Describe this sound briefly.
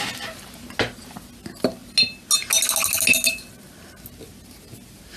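Painting tools handled on a work table: a few light knocks.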